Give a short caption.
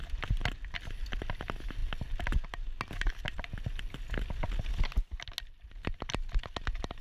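Mountain bike ridden fast down a dirt trail: tyres crunching over loose dirt and stones, with a dense run of clicks and knocks from the bike rattling over bumps. Wind rumbles on the camera's microphone.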